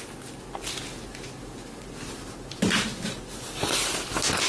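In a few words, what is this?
paper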